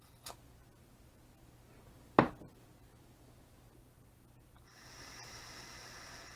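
A small click, then a sharp knock about two seconds in, the loudest sound. About four and a half seconds in comes a steady hissing draw through a vape tank's airflow, with a thin high whistle, lasting a couple of seconds.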